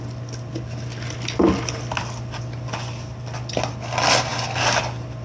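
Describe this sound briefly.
Someone handling a paper McDonald's fry carton while eating fries.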